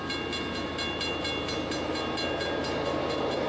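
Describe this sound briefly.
Diesel freight locomotives running. First, BNSF units pass at close range.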